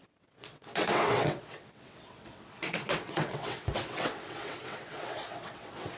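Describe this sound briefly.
A cardboard shipping box being handled and opened: scrapes, rustles and knocks of cardboard in irregular bursts.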